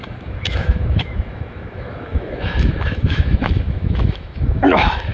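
A man breathing hard between weighted burpees, with scattered scuffs and taps of shoes on an exercise mat. About four and a half seconds in comes a loud strained grunt as he drops into the next rep, then a sharp knock as his hands land.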